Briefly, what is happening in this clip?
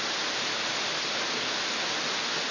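Steady, even rushing hiss of rain and falling water.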